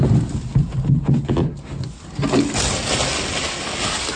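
A cardboard laptop box being handled and set down on a table: a few light knocks in the first second and a half, then a soft brushing sound for about two seconds.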